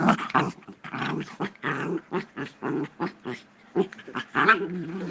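Puppies growling in short, rough bursts while play-fighting, close to the microphone, with quick clicks between the growls.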